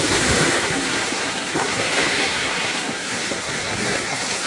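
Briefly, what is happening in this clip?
Small waves washing onto a pebble shore.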